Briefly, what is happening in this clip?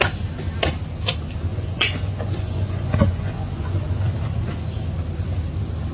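Insects, likely crickets, keep up a steady high-pitched trill.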